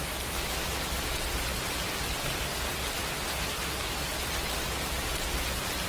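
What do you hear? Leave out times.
Steady, even rain-like noise: a constant hiss with no distinct events.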